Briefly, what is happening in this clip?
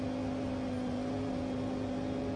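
A John Deere X570 lawn tractor's engine runs at a steady high speed, driving its front-mounted snowblower through wet snow.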